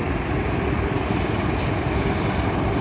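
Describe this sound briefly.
Diesel-electric locomotive of a passenger train approaching at reduced speed, its engine rumble growing steadily louder as it slows for the track works.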